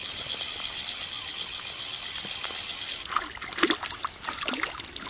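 Water trickling and dripping over a steady high hiss. From about two and a half seconds in comes a run of small, irregular splashes and drips.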